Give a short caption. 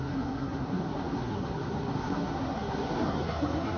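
FAW JH6 tractor unit's diesel engine labouring steadily at low speed, pulling a heavy load of steel up a climb.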